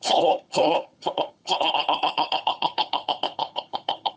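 A man's voice making a few short vocal sounds, then a fast, even stutter of one repeated 'ah' syllable, about nine a second, for some three seconds, which stops abruptly.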